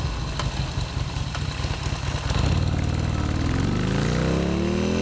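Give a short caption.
Harley-Davidson XR1200's air-cooled 1200 cc V-twin running under way, with wind buffeting the microphone.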